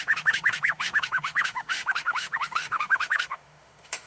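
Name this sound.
bird call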